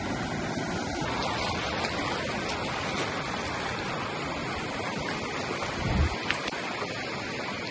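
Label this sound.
surf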